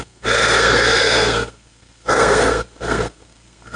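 A man breathing audibly and close up: one long breath of about a second, then two shorter, fainter breaths.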